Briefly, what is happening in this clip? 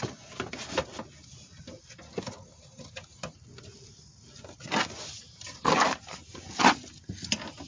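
Hand tools and plastic bumper parts being worked loose on a crash-damaged car front.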